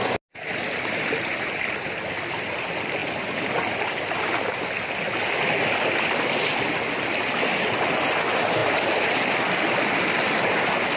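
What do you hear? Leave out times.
Sea water washing against a rocky shoreline.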